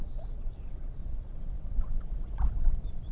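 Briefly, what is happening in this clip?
Wind buffeting the microphone in a steady low rumble, with choppy lake water lapping against a floating pontoon in scattered small plops and slaps.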